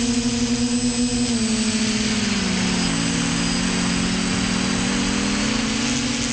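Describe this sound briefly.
Multirotor drone's motors and propellers humming steadily with a faint high whine.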